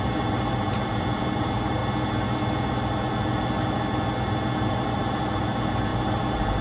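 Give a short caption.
Beko WTK74011W front-loading washing machine spinning its drum in a spin-and-drain cycle: a steady motor hum and whine with several constant tones and no change in speed.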